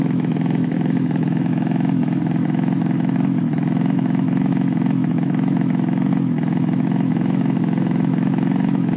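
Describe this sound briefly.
Yamaha Jupiter Z underbone's four-stroke single-cylinder engine, tuned up to 130cc for road racing, running.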